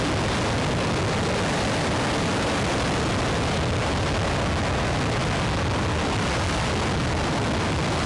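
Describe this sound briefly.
RS-25 liquid-hydrogen/liquid-oxygen rocket engine, a former space shuttle main engine, firing on a test stand with a steady, loud, unbroken roar.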